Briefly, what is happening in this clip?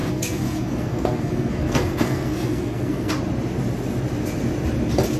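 Steady low machinery hum in a bakery, with irregular sharp knocks and clacks as dough is torn off, weighed on a metal balance scale and set down on a steel worktable.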